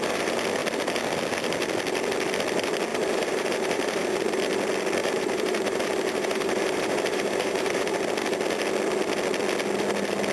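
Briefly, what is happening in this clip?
A small engine running steadily at an even pitch under a constant rushing noise, with no clear changes in speed.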